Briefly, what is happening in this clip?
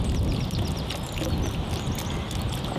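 Outdoor ambience: a steady low rumble with small birds chirping in short, rapid trills several times, and a few light clicks.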